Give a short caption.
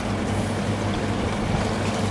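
Boat's outboard motor running steadily, with wind and water noise.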